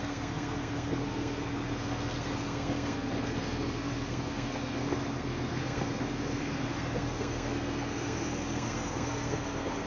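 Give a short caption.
Steady, low mechanical hum of a boat's motor running.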